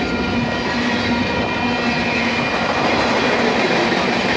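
Long freight train passing close by: the steady noise of its cars' steel wheels running on the rails, with a few faint steady tones above it.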